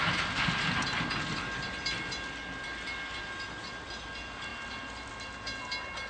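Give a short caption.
Freight train's wheels clicking over rail joints as it rolls away.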